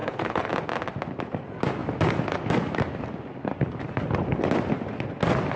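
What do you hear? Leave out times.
A big fireworks display: many shells bursting in quick succession, their sharp bangs following one another closely and overlapping without a pause.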